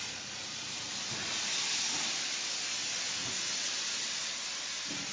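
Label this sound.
steam locomotive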